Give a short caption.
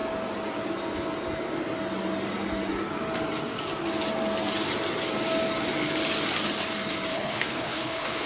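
Shark upright vacuum cleaner running over carpet: a steady motor hum with a constant whine and airflow hiss.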